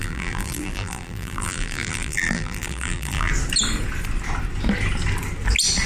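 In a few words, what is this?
lovebird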